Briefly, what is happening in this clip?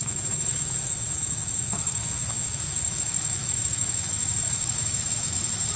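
Outdoor ambience: a steady low rumble under a steady high-pitched insect drone, with a few faint short squeaks from the nursing macaques and a couple of faint clicks.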